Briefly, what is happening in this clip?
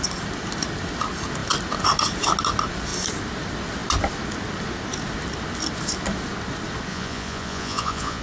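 Scattered plastic clicks and knocks as the white casing of an Apple 85 W MagSafe charger is handled and fitted around its internal board.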